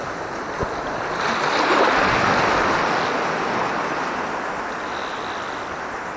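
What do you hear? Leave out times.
Wind and water noise on a shallow saltwater flat.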